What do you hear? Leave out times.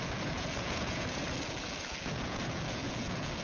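Many ground fireworks going off at once among a crowd: a very loud, continuous rumble and crackle with no single bangs standing out.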